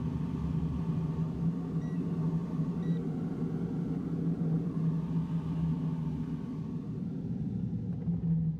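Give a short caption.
Loud rushing of airflow around a glider's cockpit canopy at high speed through a loop.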